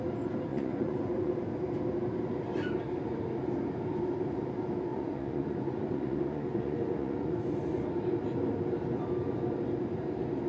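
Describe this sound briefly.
Inside a Class 385 electric multiple unit running at speed: steady wheel-on-rail rolling noise with a hum running through it and a few faint clicks from the track.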